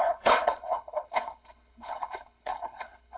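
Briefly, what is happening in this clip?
Rustling and light crackling of fresh herbs being handled as leaves are picked from their stems.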